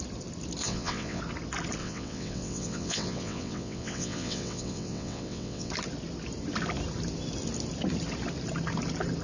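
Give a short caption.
A canoe being paddled on calm water: paddle strokes through the water with many scattered, sharp little clicks and knocks at irregular moments, over a steady low hum.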